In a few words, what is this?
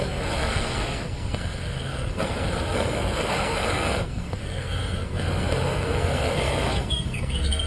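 blowing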